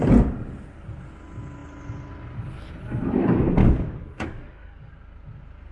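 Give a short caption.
Volkswagen Caddy van's front door being opened: two short bouts of handling noise with clicks.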